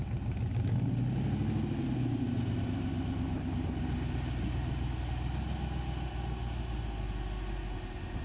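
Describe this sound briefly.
Engine of a small off-road buggy driving through sand, its revs rising and falling several times.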